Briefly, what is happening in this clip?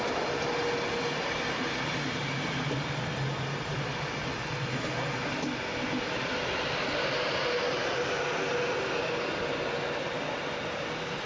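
Class 390 Pendolino electric train running slowly into the station, a steady whine over the rumble of its carriages, with wheels squealing on the curve.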